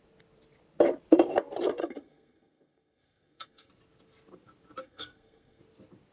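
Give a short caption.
Firebricks being set into a steel forge firepot.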